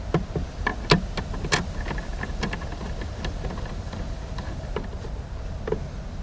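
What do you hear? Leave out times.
Scattered light clicks and taps of a hand screwdriver and a plastic cover as the side cover of a trolling-motor mount is seated and screwed back on, over a steady low hum.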